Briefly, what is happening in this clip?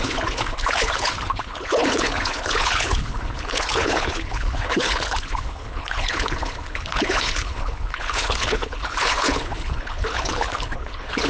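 Water splashing and sloshing in quick, irregular surges, over a low steady rumble.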